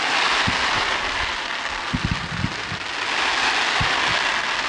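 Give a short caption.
A fireworks battery firing volleys of rockets.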